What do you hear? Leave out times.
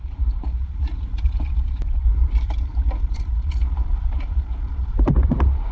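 Water splashing and sloshing around the camera at the waterline over a steady low rumble.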